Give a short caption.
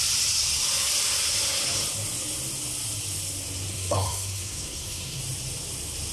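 Hot sugar syrup sizzling as it hits semolina roasted in desi ghee.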